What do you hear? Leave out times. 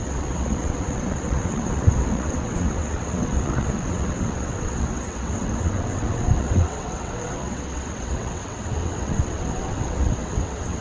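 Night insects trilling: a steady, high-pitched drone, over a low rumble.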